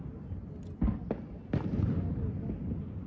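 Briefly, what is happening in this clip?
Aerial fireworks display: shells bursting in a rapid series of sharp bangs over a continuous low rumble.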